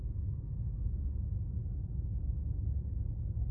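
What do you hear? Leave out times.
Steady low rumble inside a car's cabin, with a faint constant hum running through it.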